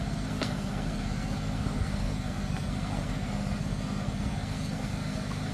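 An unseen engine running steadily at an even pitch, with a single sharp click about half a second in.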